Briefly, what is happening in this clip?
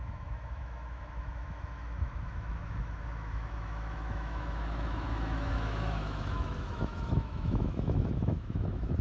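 Tractor engine running steadily as it pulls a seed drill, growing louder as it approaches, with wind buffeting the microphone.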